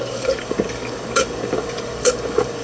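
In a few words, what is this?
swallowing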